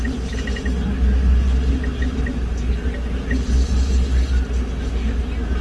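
Charter boat's engine as a steady low rumble, with scattered faint quick ticks.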